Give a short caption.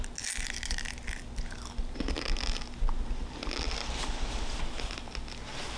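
Freeze-dried caramel M&M's candy crunched and chewed close to the microphone.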